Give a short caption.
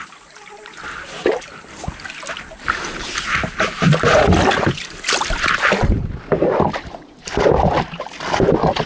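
Paddle strokes in river water as a small boat is paddled along.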